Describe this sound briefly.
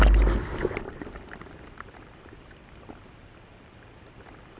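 A camera knocking and scraping against the earth walls and branches of a well shaft as it is lowered down the well on a line.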